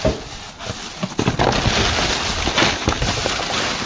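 Rubbish being rummaged through by a gloved hand: plastic bags and paper crinkling and rustling, with many small clicks and knocks as items are shifted.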